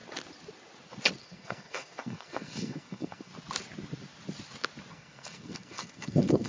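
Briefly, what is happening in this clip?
Dachshund digging in dry dirt with its snout in the hole: a run of short scratching, scraping and crunching sounds of soil and paws.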